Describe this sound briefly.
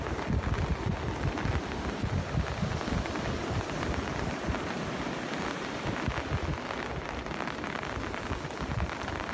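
Ocean surf breaking and washing up the beach as a steady rushing noise.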